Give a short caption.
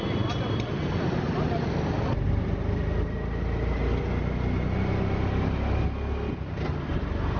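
Busy street traffic: motorbikes, scooters and auto-rickshaws running past, with several short horn toots and voices of people around.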